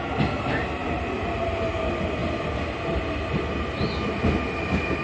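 Sotetsu 9000 series electric train pulling into the platform and slowing, its running rumble carrying steady whining tones, one of which falls slightly in pitch as it brakes. Several wheel knocks over rail joints sound through it.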